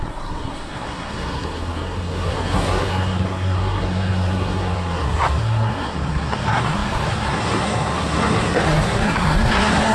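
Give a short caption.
Range Rover L322's V8 engine running under load as the SUV crawls over a rocky dirt trail, its note rising and falling with the throttle.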